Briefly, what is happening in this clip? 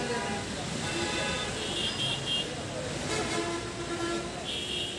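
Busy road traffic with vehicle horns tooting again and again in short blasts, over a steady hum of traffic and people's voices.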